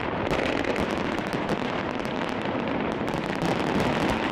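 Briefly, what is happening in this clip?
Aerial fireworks going off in a dense, continuous barrage of bangs and crackling.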